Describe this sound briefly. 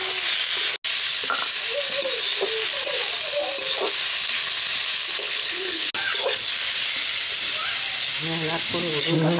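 Shredded banana flower and onions frying in oil in a metal kadai, sizzling steadily while a metal spatula stirs and scrapes the pan.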